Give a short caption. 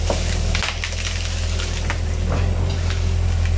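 Caterpillar 305.5E2 mini excavator's diesel engine running steadily while the machine works soil, with scattered knocks and scrapes of the bucket.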